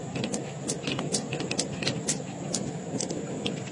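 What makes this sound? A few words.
pearl handling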